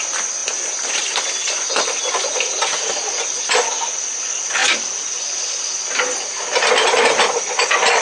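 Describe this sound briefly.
A steady high insect drone running throughout.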